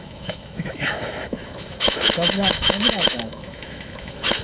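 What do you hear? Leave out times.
Airsoft rifle firing in full-auto bursts.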